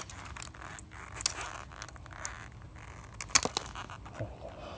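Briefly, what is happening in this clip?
A few faint clicks and scrapes of handling: metal needle-nose pliers and rubber-gloved hands working a small piece of lithium over a glass beaker.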